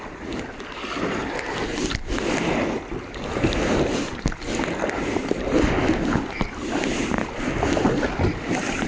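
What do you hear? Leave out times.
Kayak paddle strokes through calm water.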